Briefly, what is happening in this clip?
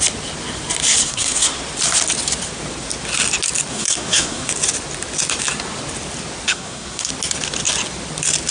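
Scissors snipping pieces out of pale fabric: faint, short, irregular snips and clicks.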